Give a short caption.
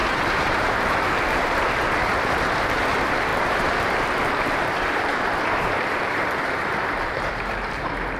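Large audience applauding.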